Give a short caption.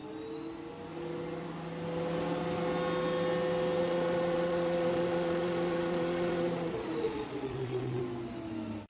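Ridgid R4330 13-inch benchtop thickness planer cutting maple boards: a loud motor and cutterhead whine under load, its pitch wavering as the cut varies.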